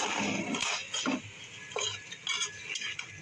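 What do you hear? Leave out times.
Perforated metal spoon stirring chunks of beef in a metal pot.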